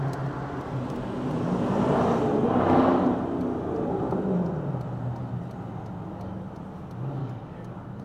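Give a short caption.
Road traffic heard from a car waiting at a light.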